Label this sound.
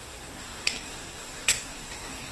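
fire starter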